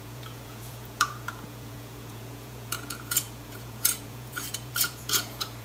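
Canning lid and metal screw band being fitted onto a glass pint canning jar: a couple of light clicks about a second in, then a string of short clicks and scrapes as the band is twisted down on the jar's threads.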